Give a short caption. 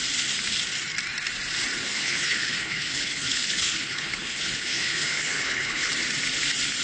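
Skis sliding over packed piste snow at speed: a continuous scraping hiss from the skis, swelling and easing with the turns.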